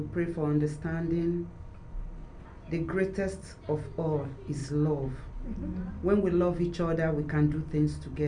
FUgE, Hamm, Germany - Give thanks for a successful meeting....
We are with many women in the small upstairs meeting room at FUgE. Yes-Afrika e.V. invited for its first Women’s Forum. The event was organized by Yes-Afrika members Yvonne, Glory and Claudia. We celebrated the day in a full house, with lively participation of women from the community, and our table of refreshment was overflowing with food all the women had brought along to share. The idea of the event was to introduce Yes-Afrika, and ourselves as women members of the club, to whom the women from the community can come with their questions, ideas, needs and projects. We made audio recordings of our opening and closing prayers and songs, and of the feedback from the women…
Find all recordings from the event here: